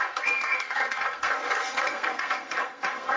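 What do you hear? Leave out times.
A group of people clapping their hands, a dense run of sharp claps that keeps going without a break.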